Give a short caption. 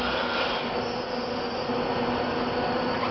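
Steady electric hum and hiss of a Motoman SDA10 dual-arm industrial robot working as its arms move, with a few faint clicks.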